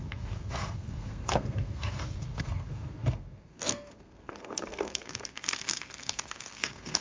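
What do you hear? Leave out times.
Hands pressing and stretching a fluffy purple slime, with soft crinkling over a low hum.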